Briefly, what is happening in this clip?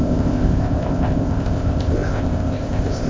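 Steady rumble and hum of a coach's engine and road noise heard from inside the passenger cabin, with faint voices in the background.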